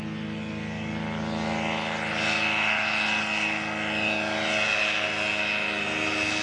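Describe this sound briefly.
Ultralight aircraft's engine and propeller running at high power on takeoff and climb-out: a loud, steady drone with many overtones and a thin high whine over it, the pitch settling right after a rise in throttle.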